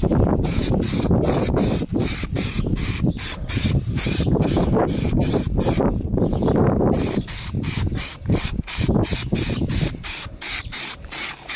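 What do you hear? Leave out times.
Aerosol can of clear lacquer hissing as it is sprayed in many short bursts, over a low rumble of wind on the microphone.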